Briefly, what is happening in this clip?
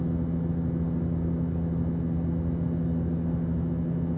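Steady cabin drone of a Boeing 737-800 in flight, heard from a passenger seat: the CFM56-7B engines and the rush of air make a constant low hum with several steady tones in it.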